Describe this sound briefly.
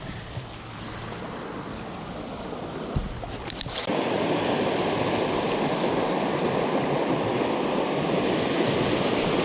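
Creek rapids rushing over rocks.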